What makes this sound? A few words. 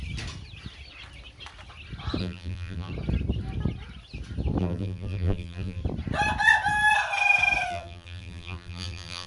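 rooster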